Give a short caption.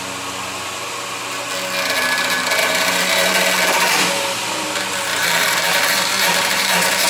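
48-volt three-phase brushless DC motor spinning a robotic trimmer arm's cutting head with a steady hum.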